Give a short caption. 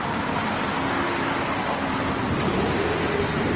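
Steady street traffic noise from a small-town main street.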